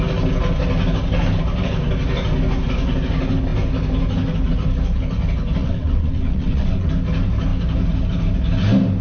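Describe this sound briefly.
1970 Dodge Challenger's 440 Six Pack big-block V8, fed by three two-barrel carburettors, idling steadily as it warms up after a cold start at 39 degrees.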